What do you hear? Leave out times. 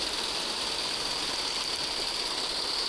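Aster live-steam model Garratt locomotive running on garden track.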